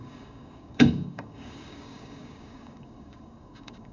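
A single sharp knock about a second in, a lighter click just after it, then faint rubbing and a few small ticks, from handling on the lathe.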